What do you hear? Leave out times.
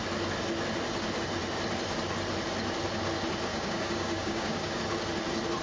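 Werkspoor 2100 hp four-stroke marine diesel engine running steadily at close range.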